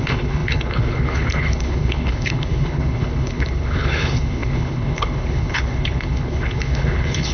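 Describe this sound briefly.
A person chewing and biting food, the fried seaweed rolls and omelette rice, with scattered sharp clicks and some crunching.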